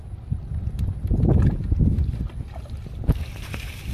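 Water sloshing as a collapsible mesh fish trap is handled in shallow river water, over wind rumbling on the microphone. A sharp knock comes a little past three seconds in, then a steady hiss as the net is lifted and water runs out of it.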